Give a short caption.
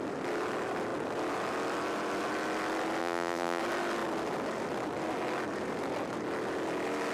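Midwest Lights sprint car's engine heard onboard at racing speed, loud and continuous. Its pitch climbs along each straight and drops as the throttle comes off for the corners, several times over.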